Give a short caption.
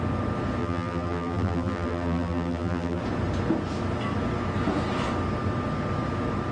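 Steady ventilation hum with a thin high whine, like a fan or air-conditioning unit running. Over it, a few light clicks and knocks as the aircraft wheel and its mask pieces are handled.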